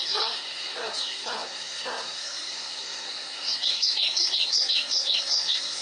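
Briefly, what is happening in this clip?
Songbirds singing over a steady, rapid high insect ticking.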